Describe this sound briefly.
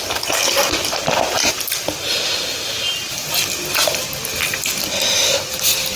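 Close-up eating sounds: a man chewing mouthfuls of rice and fish curry, with many short wet mouth clicks and smacks, and his fingers mixing rice on a metal plate.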